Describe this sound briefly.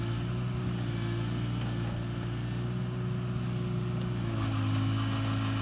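Kubota mini excavator's diesel engine running steadily under work, its pitch dipping briefly several times as the arm is worked. Occasional sharp cracks and knocks sound over it.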